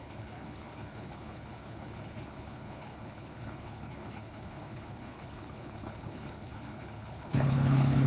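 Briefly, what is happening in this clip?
Diesel engine of heavy construction machinery running steadily.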